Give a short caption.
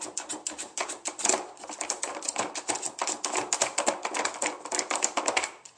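Dog pawing at a hard plastic treat-puzzle board: rapid clattering and scraping of claws on plastic, with the plastic bone-shaped pieces knocking. It comes in bursts with short pauses.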